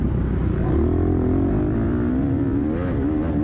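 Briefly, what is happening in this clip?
Motocross bike engine racing under hard throttle, heard from the rider's helmet, its pitch rising and falling with the throttle and gear changes.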